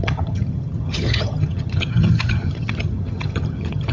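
Close-miked chewing of soft cooked A5 wagyu beef: wet mouth clicks and lip smacks, with a short low closed-mouth hum a little after two seconds in.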